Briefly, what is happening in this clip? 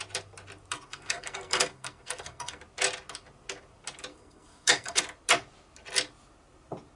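Irregular sharp metallic clicks and taps as a screwdriver works at the washer and T-bolt under a zinc-plated steel bracket.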